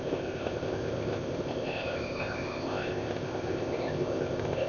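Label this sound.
motorcycle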